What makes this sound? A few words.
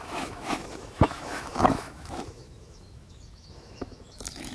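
groundbait mixing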